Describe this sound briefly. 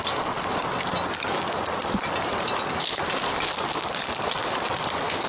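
Wood fire crackling in a small titanium camp stove, with frequent short, sharp pops scattered throughout.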